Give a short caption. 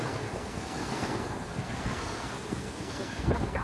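NS VIRM double-deck electric train running past along the platform.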